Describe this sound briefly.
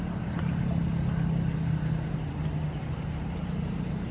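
Steady low hum of a running motor.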